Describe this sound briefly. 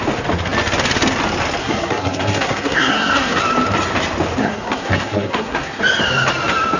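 Train running with a steady clatter of wheels on rails.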